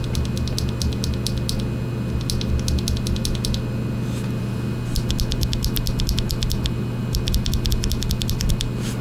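A lubed Holy Panda tactile mechanical keyboard switch, held loose in the fingers, pressed and released rapidly: a quick run of sharp, clacky clicks, faint at first and louder from about halfway in. The switch is lubed with Krytox 205g0.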